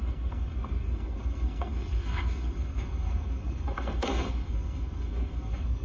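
Light clicks and rustling of insulated wires with metal ring terminals being handled, with one sharper knock about four seconds in, over a steady low hum.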